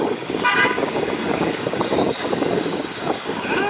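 Steady noise of street traffic with a short vehicle horn toot just under a second in.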